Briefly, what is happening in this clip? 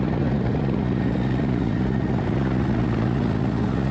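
Helicopter running steadily, its rotor and turbine making a loud, even drone with a thin high whine over it.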